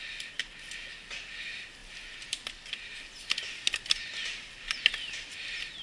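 Mountain bike rolling along a dirt trail: sharp clicks and rattles of the bike jolting over bumps, most of them in the middle stretch, over a steady high hiss, with a couple of short falling squeaks near the end.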